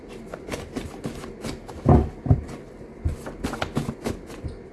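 Tarot cards being shuffled and handled: an irregular string of light card flicks and taps, with one louder knock about two seconds in.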